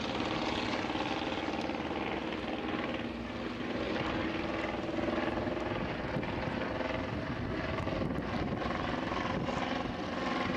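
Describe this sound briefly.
Propeller engines of World War I replica fighter planes, biplanes and a Fokker Dr.1 triplane, flying overhead together. A steady drone whose engine notes slide in pitch as the aircraft pass.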